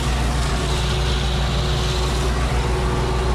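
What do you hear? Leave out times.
MTZ-82 Belarus tractor's four-cylinder diesel engine running steadily, heard from inside the cab.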